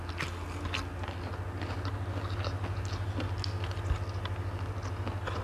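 Close-miked mouth sounds of a person chewing food, with many short, sharp clicks scattered irregularly. A steady low hum runs underneath.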